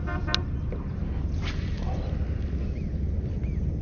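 Baitcasting reel: a short buzzing whir as the handle is cranked, ending in a click. Then, under two seconds in, a brief whoosh of a cast with line running off the spool, over a steady low rumble.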